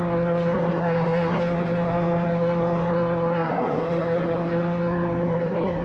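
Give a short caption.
A steady mechanical hum, one unchanging pitch with overtones, with a few faint clicks over it.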